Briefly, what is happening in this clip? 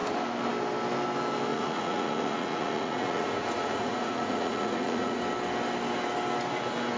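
Steady industrial machinery noise from the injection-molding plant's presses and equipment.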